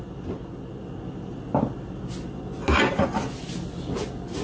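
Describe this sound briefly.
Kitchenware clattering: a metal spoon, a glass mug and a metal milk jug clinking and knocking together in several short bursts.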